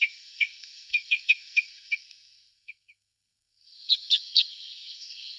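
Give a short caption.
Small songbirds chirping: quick series of short, high chirps and trills over a faint hiss, in several separate stretches that start and stop abruptly with brief silences between them.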